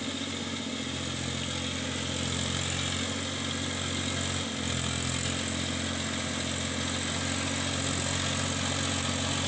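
Massey Ferguson 7250 tractor's three-cylinder diesel engine running steadily under load as it drives a rotavator puddling a flooded paddy field.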